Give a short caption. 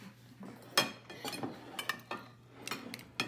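Plates and cutlery clinking and knocking on a table.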